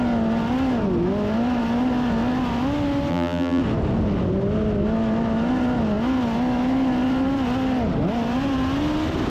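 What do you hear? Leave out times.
Midget race car engine heard from the onboard camera at race pace, loud and continuous. Its pitch climbs hard on the throttle and drops each time the driver lifts.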